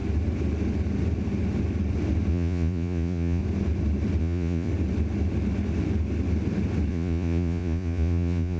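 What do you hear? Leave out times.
Light propeller aircraft's piston engine droning steadily in cruise flight, with rushing air.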